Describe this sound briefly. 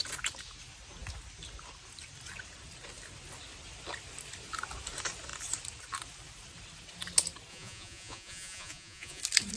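Close-miked eating sounds: a person chewing a mouthful, with scattered small clicks and taps as fingers pick food and shellfish from the plate.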